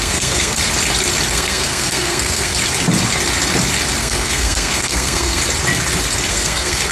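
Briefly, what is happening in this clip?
Heavy rain falling steadily, a constant hiss dotted with the ticks of single drops.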